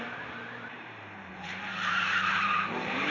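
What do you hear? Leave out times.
BMW M3 E46 drifting: the engine revs rise and fall as the tyres squeal through each slide. This comes in three loud passes.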